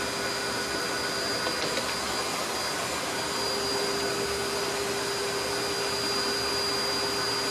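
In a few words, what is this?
shop vac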